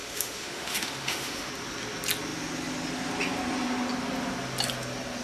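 Close-up eating sounds of noodle soup: chewing and wet mouth noises, with a few sharp clicks of chopsticks and a plastic spoon against a glass bowl. A low hum rises in the middle and fades near the end.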